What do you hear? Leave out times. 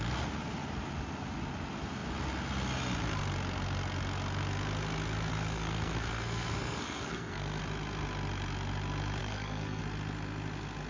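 Modified Mahindra Arjun 605 DI MS tractor's diesel engine running under load while it pulls a spring-tine cultivator through soil.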